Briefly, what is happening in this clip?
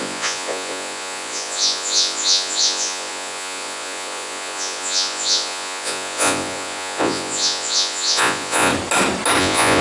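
Hammer driving nails into wooden cladding boards: scattered light taps.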